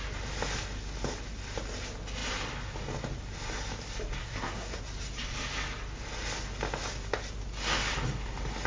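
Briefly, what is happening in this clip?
Hands squeezing and kneading a heap of baking soda: a continuous run of soft, irregular crunches as the powder packs and crumbles between the fingers.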